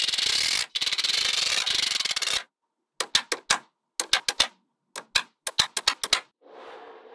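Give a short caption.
Magnetic balls clicking sharply as they snap together, in quick irregular clicks.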